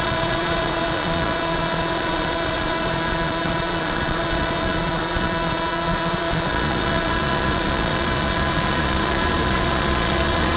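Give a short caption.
The electric motor and propeller of an FX-61 Phantom flying wing, heard from its onboard camera in flight: a steady whine over a rush of air.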